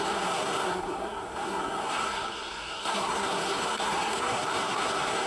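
Optimus 8R petrol stove burner running with a steady hiss, its jet freshly cleared. The sound drops back about half a second in and comes back up sharply about two and a half seconds in.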